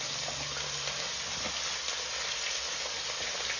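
Steady sizzling of hot sesame oil in the pan where mustard seeds, urad dal, green chillies and onion are frying, as chopped raw mango goes in; a light tap a little over one and a half seconds in.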